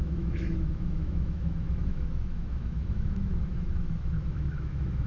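Cessna 206 Stationair's six-cylinder piston engine and propeller running with the plane on the runway, heard from inside the cabin as a steady low rumble.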